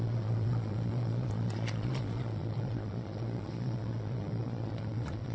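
Hot tub with its jets running: a steady low pump hum under a continuous wash of churning, bubbling water.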